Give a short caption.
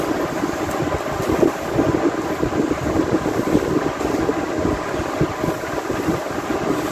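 Steady low rumbling background noise with no voice.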